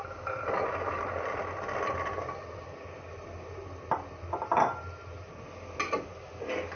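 Soaked chickpeas are poured from a bowl into an aluminium pressure cooker of hot fried masala, a rough pouring noise lasting about two seconds. This is followed by a few sharp clinks and scrapes of a metal spatula against the cooker.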